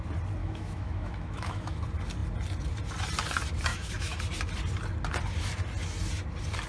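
Wrapped butter rubbed and scraped over the inside of a metal baking pan to grease it: repeated rubbing strokes with small clicks, busiest in the middle, over a low steady hum.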